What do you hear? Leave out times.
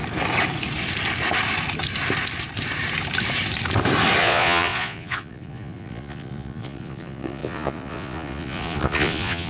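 A wet sand-and-cement ball crushed and rubbed by hand under water, gritty grains crunching and grinding while the water sloshes and trickles.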